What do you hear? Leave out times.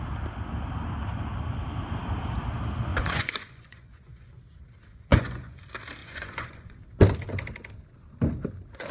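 Wooden fence boards being kicked and broken: a dozen or so sharp cracks and splintering impacts at irregular intervals, some in quick clusters.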